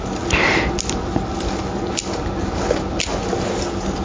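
Dry unretted flax stems pressed and bent between the fingers: a soft rustle and a few faint clicks. The unretted straw gives almost no sound under the thumb.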